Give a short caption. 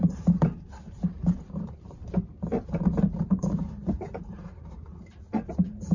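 Hands kneading soft bannock dough in a stainless steel mixing bowl: many quick, irregular squishing and pressing strokes.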